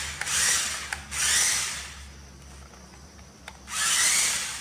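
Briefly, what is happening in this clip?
Small electric motor and gearbox of a toy RC rock-crawler car whirring in bursts as it is driven, the pitch rising as it speeds up each time. Three short bursts come first.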